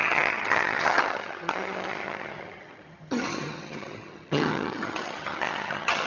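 Table tennis ball clicking back and forth off the rubber paddles and the table during a fast rally, each click ringing on briefly in the hall.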